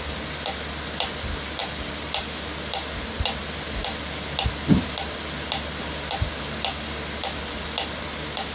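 Wooden pyramid pendulum metronome ticking steadily, about one and three-quarter sharp ticks a second, with fainter ticks between them.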